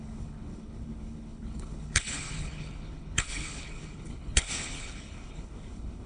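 Three sharp metallic clanks a little over a second apart, each ringing out for about a second: metal parts of a wire straightening and cutting machine's length-stop assembly being struck.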